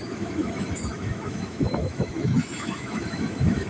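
Passenger train coaches running on the rails at close range: a loud, dense rumble of wheels with irregular knocks, and short high squeals at the start and about a second in.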